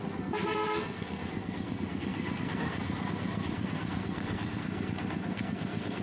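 A small engine running steadily with a fast, even putter. A short pitched sound rings out for about half a second, about half a second in.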